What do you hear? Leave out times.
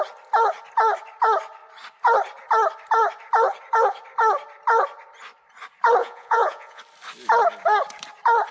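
Redtick coonhound barking treed at a raccoon up the tree.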